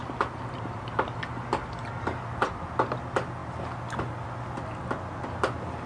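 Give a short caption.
Mukbang eating sounds picked up by a clip-on microphone.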